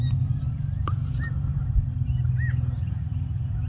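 A steady low rumble with several short, arched bird chirps scattered through it.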